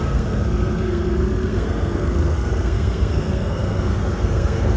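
Steady low rumble of motorcycle engines running, heard as outdoor traffic background.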